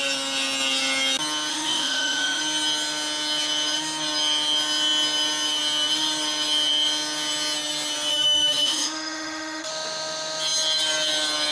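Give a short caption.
A small angle grinder with a sanding disc runs against a wooden tabletop.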